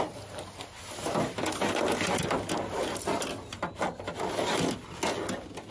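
Fishing tackle being handled in a small boat: a spinning reel being wound, with irregular clicks, rattles and knocks, busiest in the middle of the stretch.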